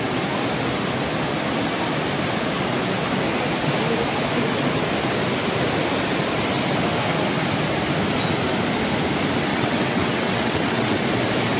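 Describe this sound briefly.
Steady rush of falling water: an even, unbroken hiss.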